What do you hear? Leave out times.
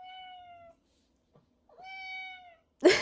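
Domestic cat meowing insistently.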